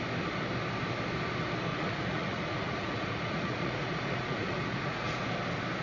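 Steady rushing hum of a running kitchen fan, unchanging throughout, with one sharp click near the end.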